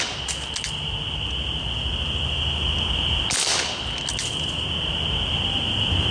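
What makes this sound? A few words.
air pistol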